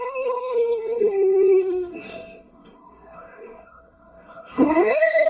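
A dog howling: one long howl that slides down in pitch and fades out about one and a half seconds in, then, after a short lull, a second howl that rises steeply from low and holds near the end.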